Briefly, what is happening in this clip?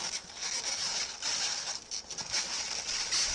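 Latex twisting balloons squeaking and rubbing against one another as they are twisted and tied together: a loud, dense run of short, high squeaks.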